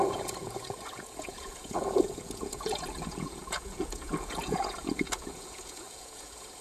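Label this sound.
water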